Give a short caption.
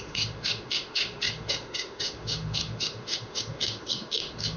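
Long acrylic fingernails scratching through short, dry hair on a flaking scalp, loosening dandruff.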